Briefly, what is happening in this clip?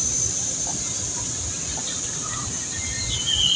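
Outdoor ambience of steadily chirring insects, with a few faint bird chirps.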